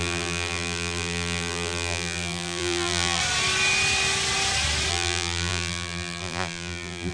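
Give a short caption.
MSH Protos radio-controlled helicopter with its rotor turning at a steady whine.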